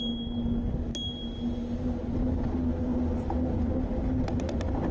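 Bicycle bell rung twice, once just after the start and again about a second in, the second ring lingering, over steady traffic and road rumble. A quick run of clicks comes near the end.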